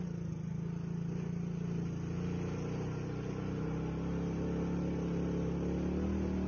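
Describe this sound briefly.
Small motor scooter engine running steadily under load as it carries its riders up a steep, rough path.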